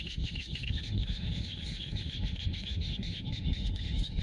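Chorus of many frogs calling at once, a dense, fast-pulsing trill of overlapping calls, with a low rumble underneath.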